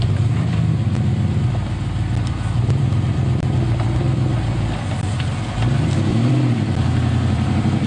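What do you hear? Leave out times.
Land Rover Series 2A's V8 engine pulling the vehicle along a rough track, its revs rising and falling several times as it climbs and eases off, with scattered clicks and knocks over the engine note.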